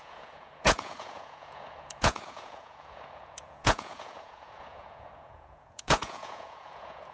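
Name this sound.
pistol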